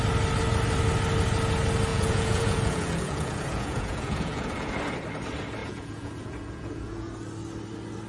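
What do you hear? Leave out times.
An engine running steadily with a constant hum.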